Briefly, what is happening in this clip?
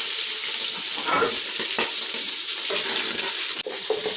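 Beef pieces sizzling steadily as they fry in a little oil in an aluminium pot, with scattered clicks and scrapes of a utensil stirring against the pot.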